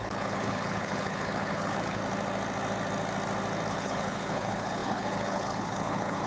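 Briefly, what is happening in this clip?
A heavy engine running steadily.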